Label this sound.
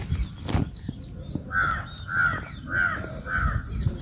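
bird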